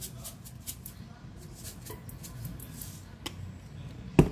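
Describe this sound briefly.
Roasted sesame seeds shaken from a plastic shaker over bowls of noodles.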